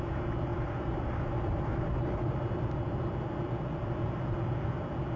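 Steady low rumble of outdoor ambient noise with no distinct events.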